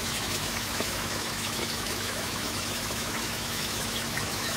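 A steady, even hiss like trickling or running water, with a faint low hum beneath it.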